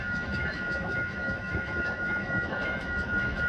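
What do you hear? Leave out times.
Union Pacific diesel locomotive rolling slowly, its engine rumbling low and steady, with a bell ringing in a regular rhythm throughout.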